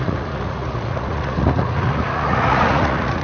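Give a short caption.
Travelling along a road.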